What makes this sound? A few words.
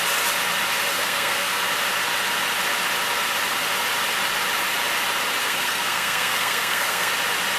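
sizzling food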